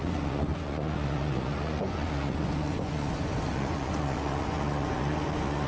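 Heavy machinery running with a steady drone and a constant hum, with a few faint knocks; it cuts off suddenly about five and a half seconds in.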